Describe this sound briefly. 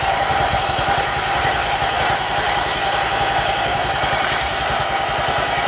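A motor idling steadily.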